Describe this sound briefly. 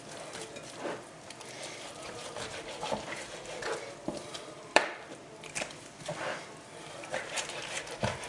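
Kitchen knife cutting raw turkey meat on a plastic cutting board, starting just after a moment of silence: irregular sharp taps of the blade on the board between quieter sounds of the meat being handled.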